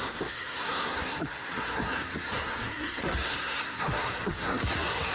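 Shop vacuum running with a steady rushing hiss, its hose and extension wand bumping against the trunk's plastic trim and carpet in several dull knocks.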